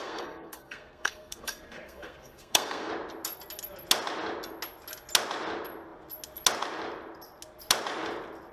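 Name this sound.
pistol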